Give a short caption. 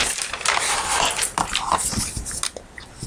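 A sheet of lined notebook paper rustling and crinkling as it is handled and moved about.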